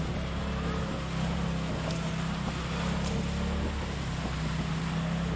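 Motor vehicle driving steadily: a continuous low engine drone that drifts a little in pitch, over road noise.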